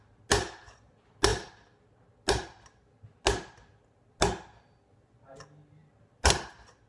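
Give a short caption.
Kitchen knife chopping down again and again on a RAM stick against a tabletop, each blow a sharp knock.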